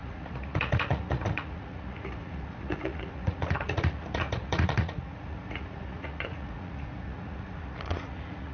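Light clicks and taps of a scoop against a protein-powder canister and a clear tumbler as two scoops of powder are dug out and tipped in, in clusters about half a second in and again around three and a half to four and a half seconds in.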